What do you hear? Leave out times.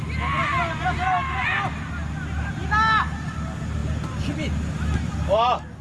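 Footballers' scattered shouts and calls across the pitch over a steady low rumble.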